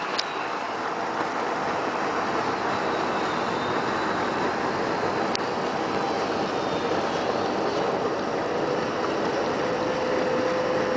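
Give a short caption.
Water cascading in a continuous sheet over the circular weir of a gravity self-cleaning filter and churning into the foaming tank: a steady, loud rush.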